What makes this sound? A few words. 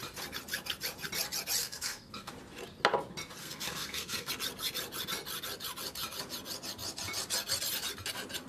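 file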